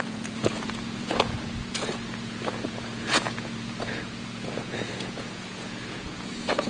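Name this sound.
footsteps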